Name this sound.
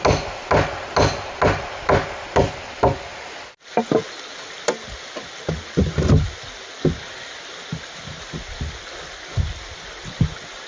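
wood knocking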